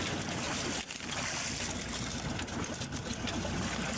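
Water rushing and splashing along the hull of a boat under way, with a low steady hum underneath. The sound drops out briefly about half a second in.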